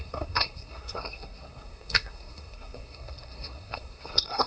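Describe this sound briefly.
Close-up chewing and biting of seafood-boil food (shrimp, sausage and corn).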